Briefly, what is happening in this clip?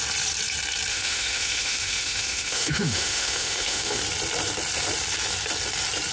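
Thai curry paste sizzling as it fries in hot oil in a pot.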